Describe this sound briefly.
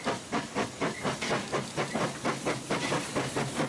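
Steam locomotive working a train.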